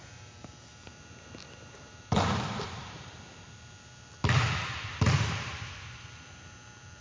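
A basketball thudding on a hardwood gym floor three times, about two, four and five seconds in, each thud ringing out in the gym's echo.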